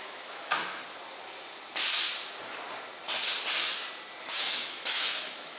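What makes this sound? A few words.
pneumatic valve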